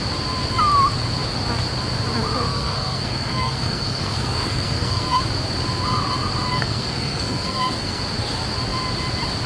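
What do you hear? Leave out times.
Steady high-pitched insect drone.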